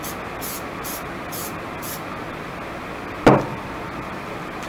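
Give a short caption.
Aerosol spray-paint can fired in a quick series of short hisses, about a dozen brief bursts, laying light coats of paint over a twig stencil.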